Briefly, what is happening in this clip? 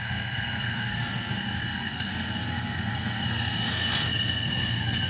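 Radio-controlled hydraulic excavator working as it digs and loads sand: its hydraulic pump and motors make a steady high-pitched whine over a low hum.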